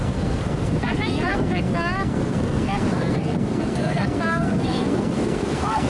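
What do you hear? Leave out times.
Wind buffeting the camera microphone in a steady, heavy rumble, with girls' voices talking underneath it at times.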